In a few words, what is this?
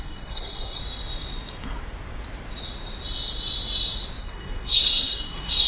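computer mouse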